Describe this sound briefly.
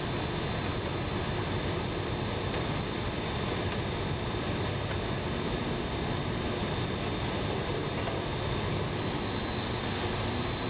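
Snack-extruder production-line machinery running: a loud, steady mechanical noise with a faint high whine that never changes.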